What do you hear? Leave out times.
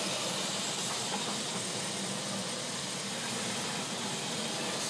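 Engine and road noise of a car creeping through heavy city traffic, with the surrounding traffic.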